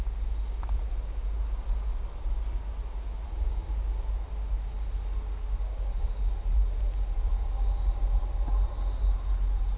amb forest night
Ambience of a forest in the village Pontoiraklia, Kilkis in Greece, recorded during a summer night.
ambience, atmo, atmos, atmosphere, background, background-sound, field-recording, forest, moon, night, outdoor, soundscape